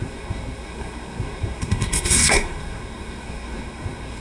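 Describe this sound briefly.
Kitchen knife slicing raw daikon radish into thick rounds on a wooden cutting board.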